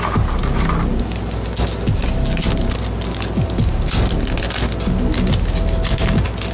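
Light clicks and short rustles of plastic being handled: a capped saliva collection tube and its kit packaging. The loudest rustling comes near the end.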